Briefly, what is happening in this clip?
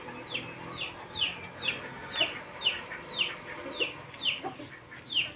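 Chickens.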